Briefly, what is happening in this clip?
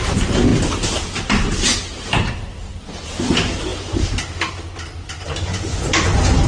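Automatic sliding doors of a ThyssenKrupp synergy Blue elevator running.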